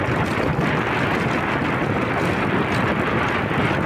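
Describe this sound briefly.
Steady rushing wind noise on the microphone, as when filming while travelling along a road, with no pause or change.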